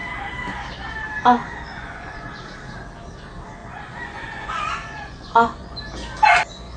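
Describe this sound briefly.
Roosters crowing several times, with short, sharp sounds in between.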